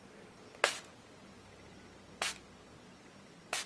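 Hard Candy Fast & Fabulous makeup setting spray, a hand-pumped mist bottle, sprayed three times: three short hisses about a second and a half apart.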